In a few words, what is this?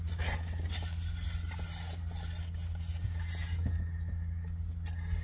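bandage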